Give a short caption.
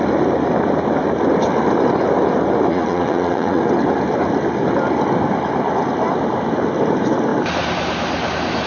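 Steady rumble of propeller-aircraft engine noise with no clear pitch.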